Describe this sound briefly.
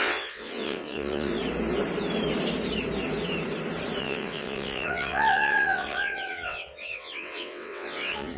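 Domestic chickens clucking.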